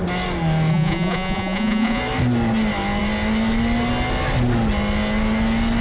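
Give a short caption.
Peugeot 106 Group N rally car's engine running hard, heard from inside the cabin.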